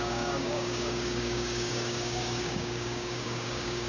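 Haas VF-2 CNC vertical milling machine running a program, a steady machine hum with one constant tone over an even hiss, and a single sharp click about three seconds in.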